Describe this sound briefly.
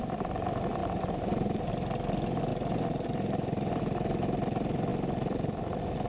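Racing kart engine running steadily, with scattered light clicks over it.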